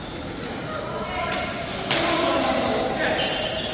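Badminton racket striking a shuttlecock, a sharp smack about two seconds in after a fainter hit, ringing in the large hall, over background voices.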